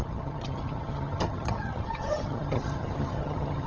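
Steady low rumble of a car being driven, heard from inside the cabin, with one sharp click about one and a half seconds in.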